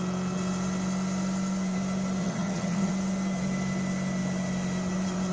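Engine of a 1986 Pulse Litestar running steadily at cruising speed, heard from inside the cabin, an even drone that doesn't rise or fall.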